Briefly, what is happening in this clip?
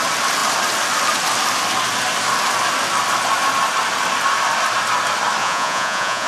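Electric model trains running on the layout's track: a steady whirring and rolling that keeps up without a break.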